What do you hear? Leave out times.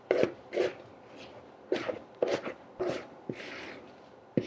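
A spatula scraping thick chocolate cake batter out of a mixing bowl as it pours into a cake tin: a dozen or so short, irregular scrapes and knocks with softer rasping between them.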